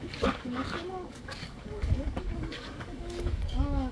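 Indistinct voices of people nearby, with footsteps and scattered clicks on a paved path and a low rumble about two seconds in.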